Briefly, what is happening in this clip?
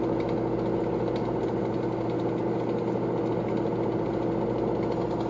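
June countertop oven's convection fan running while it air fries: a steady motor hum with several fixed tones.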